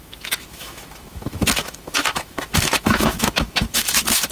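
Camera gear and packaging being handled and moved about on a tabletop: a quick run of rustles, clicks and light knocks that starts about one and a half seconds in and grows busier toward the end.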